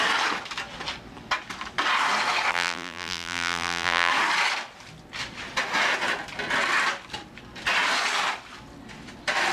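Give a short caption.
Steel shovels scraping and turning cement mix on a concrete floor by hand.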